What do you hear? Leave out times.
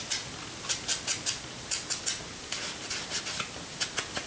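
Foam ink dauber pounced on an ink pad and dabbed along the edges of cut paper pieces.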